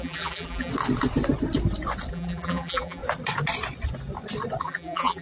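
Close-up eating sounds: chewing and wet mouth clicks, with a fork working at chicken and potatoes in a bowl, in short irregular clicks and taps.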